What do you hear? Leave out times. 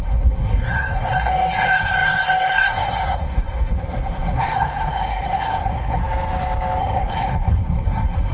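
LNER Peppercorn A1 steam locomotive 60163 Tornado sounding two long whistle blasts, each several notes at once.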